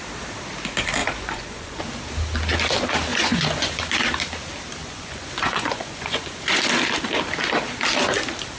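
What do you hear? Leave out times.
Plastic mailer bag rustling and small cardboard boxes being handled and set down, in scattered sharp clicks and crinkles that come in clusters with short quiet gaps between them.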